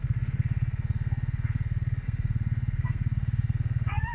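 An engine running steadily with a fast, low putter. About three and a half seconds in comes a brief, wavering high squeal.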